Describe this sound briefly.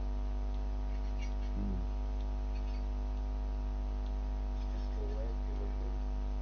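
Steady low hum made of several even, unchanging tones over a deep rumble, holding at the same level and pitch throughout, with a few faint murmured voice fragments.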